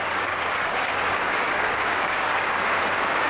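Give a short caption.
Large banquet audience applauding steadily.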